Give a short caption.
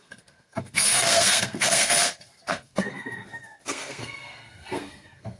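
Wooden boards knocked and set down on a workbench, with two brief bursts of a cordless power tool running. A rooster crows in the background.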